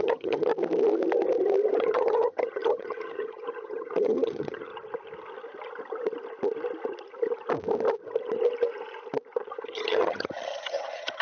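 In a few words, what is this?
water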